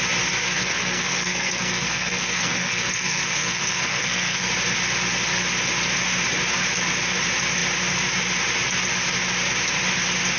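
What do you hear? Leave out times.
Saltwater aquarium water circulating: a steady rush of moving, bubbling water with a faint steady hum underneath.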